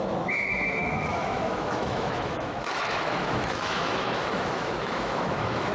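Ice hockey rink noise with one short, steady whistle blast about half a second in, typical of a referee stopping play, and a sharp knock about two and a half seconds in, like a stick or puck striking the boards, over a steady haze of arena noise and voices.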